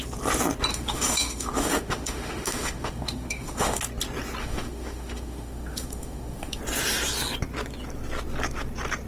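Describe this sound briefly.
A person chewing food close to a microphone.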